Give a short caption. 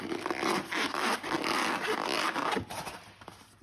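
Slime being squeezed and worked by hand.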